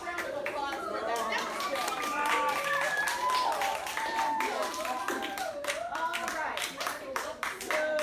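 Several students' voices overlapping, their pitch sliding up and down, mixed with irregular hand claps.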